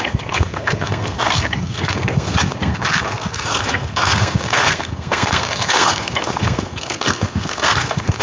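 Footsteps crunching through dry fallen leaves and loose soil on a hillside path, at about two to three steps a second.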